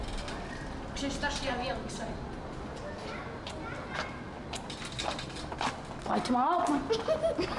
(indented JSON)
{
  "title": "streets, Novigrad, Croatia - eavning streets ambience",
  "date": "2013-07-15 21:36:00",
  "latitude": "45.32",
  "longitude": "13.56",
  "altitude": "6",
  "timezone": "Europe/Zagreb"
}